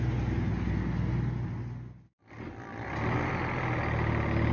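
Heavy truck's diesel engine idling steadily. The sound drops out for a moment just past halfway, then the engine is heard again with a steady high hiss over it.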